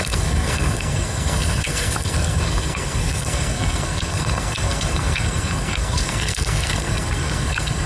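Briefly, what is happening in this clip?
A man eating roast chicken with his hands: chewing and smacking, with scattered short clicks as he tears and bites the meat. A steady low rumble runs underneath.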